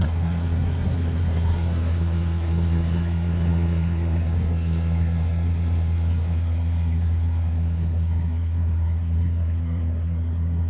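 Massey Ferguson 8470 tractor's six-cylinder diesel engine running steadily under heavy load while pulling an eight-body plough, held at raised revs of about 1800 rpm. It is heard from inside the cab for about a second, then from outside the tractor, and from inside the cab again near the end.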